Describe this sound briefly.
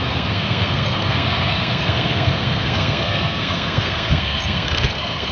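Airbus A320-232's IAE V2500 turbofan engines running with a steady jet noise as the airliner rolls out along the runway after landing, with a thin steady whine on top.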